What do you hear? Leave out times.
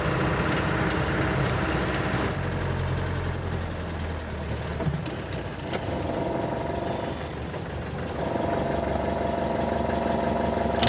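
Four-wheel-drive vehicle driving over rough ground, heard from inside the cab: a steady engine hum whose note shifts a few times.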